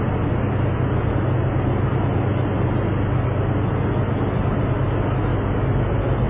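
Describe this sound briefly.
A loud, steady engine drone with an even rushing noise over it, unchanging throughout.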